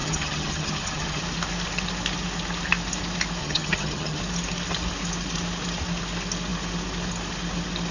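Potato rings deep-frying in hot olive oil in a wok: a steady sizzle with scattered small pops and crackles.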